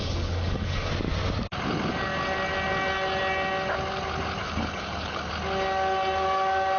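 A train ploughing through deep snow: a rush of blasted snow over a low engine rumble. It cuts off suddenly about one and a half seconds in. Then a train's multi-note air horn sounds in long held blasts, and a louder blast starts about five and a half seconds in and runs on.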